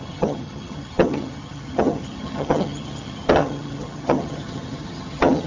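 A series of short, dull thuds, about one every second, in an uneven rhythm.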